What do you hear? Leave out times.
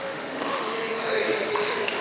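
Badminton doubles rally: rackets strike the shuttlecock again and again with sharp pings, with thuds of the players' footwork on the wooden court, echoing in a large hall.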